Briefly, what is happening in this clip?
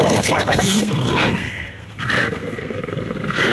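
Two bulldogs growling in play as they tug-of-war over a toy.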